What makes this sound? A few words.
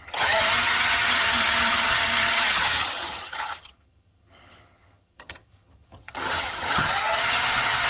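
cordless drill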